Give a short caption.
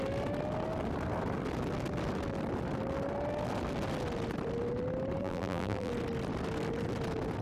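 Honda Civic Si engine pulling through a run of curves, its revs rising and falling with the throttle over steady road and wind noise.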